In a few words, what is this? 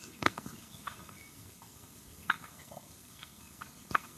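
turkey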